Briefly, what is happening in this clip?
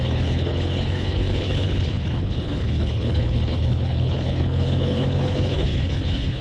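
Motorcycle engine running under load, its pitch rising and dropping again and again as it accelerates and shifts gears.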